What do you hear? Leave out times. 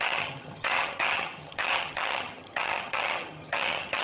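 A small mallet striking a wooden-handled adjusting instrument held against the back.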